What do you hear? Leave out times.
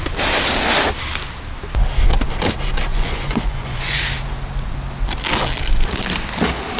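A knife slicing the packing tape on a cardboard box, with scraping, clicks and tearing of tape and cardboard in several bursts.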